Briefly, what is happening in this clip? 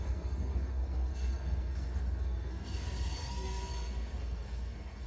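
Freight train rolling past close by: the deep steady rumble of the diesel locomotive and boxcars on the rails.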